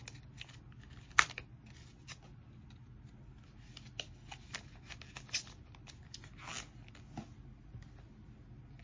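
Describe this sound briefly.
Photocards being slid into the clear plastic sleeves of a small photocard book: soft plastic rustling and card scrapes with scattered light clicks.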